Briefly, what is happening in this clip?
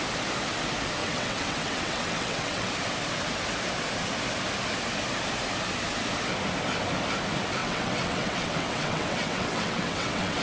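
Steady rush of a small waterfall and stream cascading over rocks.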